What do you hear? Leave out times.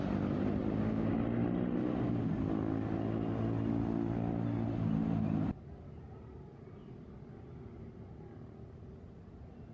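Jet engines of a Boeing 737 airliner running at high power as it rolls along the runway: a loud, even rush of jet noise.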